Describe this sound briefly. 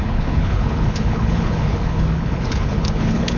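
Car engine and road noise from a vehicle driving, the engine's pitch rising and falling a few times, with scattered sharp clicks.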